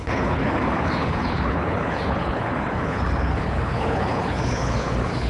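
Small birds chirping in short calls, over a steady noise that sets in abruptly under half a second in.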